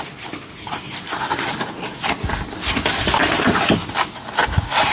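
Hands handling the cardboard and paper inserts of a phone box: soft rustling and light scraping of paper on card, with a sharper scrape about three and a half seconds in.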